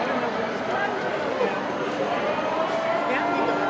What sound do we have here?
Soundscapes > Urban
A massive crowd of people marching through Portland as part of the No Kings protests across the US in response to the abhorrent policies of the christofascist trump administration.
abolish-ice, cheer, demonstration, ambience, city, outside, noise, urban, street, people, protest, fuck-trump, crowd, field-recording, loud